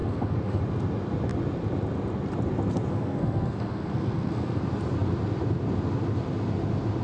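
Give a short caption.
Steady in-cabin drone of a 2011 Hyundai Elantra cruising at about 80 mph on the highway: low engine and tyre noise mixed with wind rush, with a few faint ticks.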